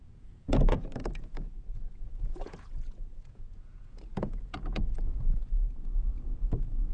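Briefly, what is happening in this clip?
Water slapping and splashing against the hull of an Old Town Topwater PDL pedal kayak under way, in irregular bursts of several slaps, over a steady low rumble.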